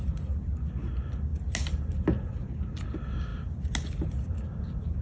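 Heavy orange-handled snips cutting through the wires of a golf cart onboard computer's 6-pin connector plug: three sharp snaps, two close together near one and a half seconds in and a third about three and a half seconds in.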